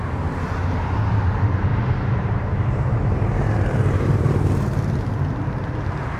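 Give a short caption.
Twin-engine jet airliner landing.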